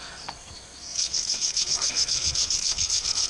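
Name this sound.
wire brush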